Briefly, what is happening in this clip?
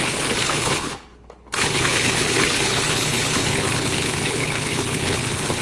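Countertop food processor grinding graham crackers into crumbs.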